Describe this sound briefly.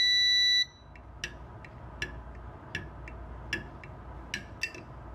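Stainless SK-1123 access-control keypad beeping four short times as a code is keyed in.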